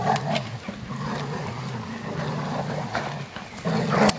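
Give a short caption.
Two dogs growling as they tussle, in long low rumbles.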